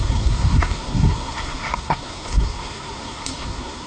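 Movement noise from a tree climber's body-worn camera and gear: low rumbles on the microphone and scattered light clicks and knocks, the sharpest knock about two seconds in, settling quieter in the second half.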